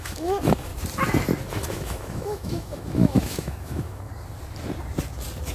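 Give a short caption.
A young child's short vocal sounds, little hums and grunts, over soft footsteps in deep snow.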